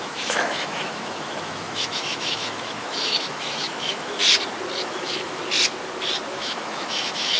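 Sand martins calling: short, high chirps in quick, irregular clusters, with two louder, sharper calls a little past the middle.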